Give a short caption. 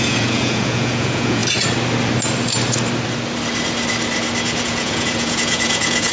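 Felt-tip marker scratching over a mild-steel trowel blank in quick back-and-forth hatching strokes, faint.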